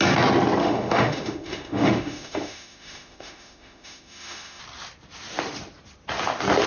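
Fabric bags being handled: rustling of a cotton tote bag as items are taken out, fading to quiet handling, then from about five and a half seconds in, steady rustling of a black drawstring bag as hands rummage inside it.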